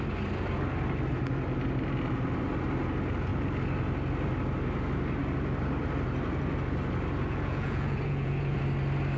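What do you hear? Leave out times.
U-651 tractor's four-cylinder diesel engine running steadily as the tractor drives, heard from inside the cab.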